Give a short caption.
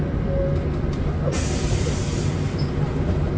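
Inside a Hino Blue Ribbon City Hybrid city bus: a steady low drone from the drivetrain and the road.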